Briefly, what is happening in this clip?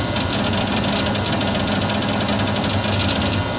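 Nearly dead hard drive in a Dell Dimension 5000 desktop, noisy and clicking rapidly as it works to load a window, over a steady low hum.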